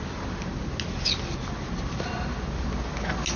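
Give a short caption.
Metal knitting needles clicking together as stitches of a one-by-one rib are worked.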